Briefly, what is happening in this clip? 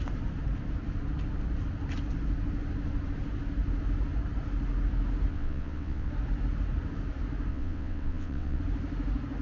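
Steady low rumble of city road traffic, a continuous hum of passing cars and engines with no single vehicle standing out.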